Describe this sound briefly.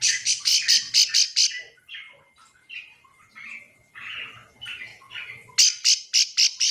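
Ciblek sawah, a prinia, calling.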